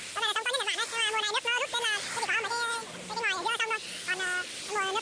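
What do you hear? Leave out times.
People's voices talking in three short stretches.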